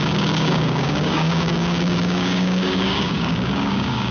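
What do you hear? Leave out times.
Several demolition derby cars' engines revving hard, their pitch rising and falling again and again as they rush about the arena. The sound is loud and runs without a break.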